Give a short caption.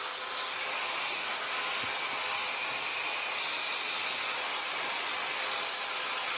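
Handheld hair dryer running steadily, blowing air onto hair, with a constant high whine over the rush of air.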